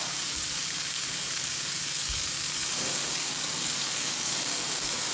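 Sliced white onions sizzling with a steady hiss on an electric griddle heated to 400 degrees.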